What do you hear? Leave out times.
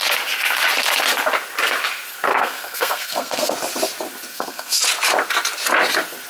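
A small plastic parts bag and a paper instruction manual being handled: irregular bursts of rustling and crinkling as pages are turned, with a few sharp snaps.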